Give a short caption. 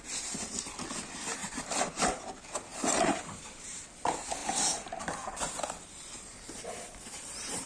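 Cardboard toy box rustling and a hard plastic toy car knocking against it as the car is worked out of the box by hand.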